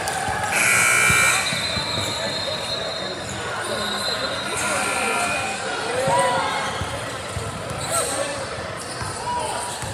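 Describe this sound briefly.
Basketball dribbling on a hardwood gym floor with unintelligible spectator chatter echoing in a large hall.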